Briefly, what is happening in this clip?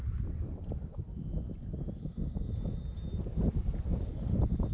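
Wind buffeting the microphone as a steady low rumble, with indistinct voices breaking through now and then.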